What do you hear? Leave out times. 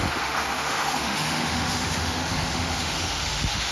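A car driving slowly away over wet block paving, its low engine hum and tyre hiss fading.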